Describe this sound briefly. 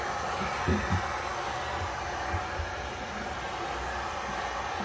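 Wagner heat gun blowing hot air steadily with a constant hum, drying a patch of joint compound on a ceiling.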